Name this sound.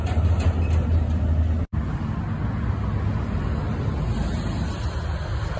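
truck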